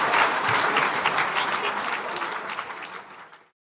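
Audience applauding, fading out and stopping about three and a half seconds in.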